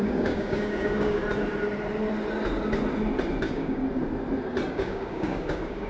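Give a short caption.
ER2K electric multiple unit moving past the platform. Its motors hum steadily and its wheels click over the rail joints.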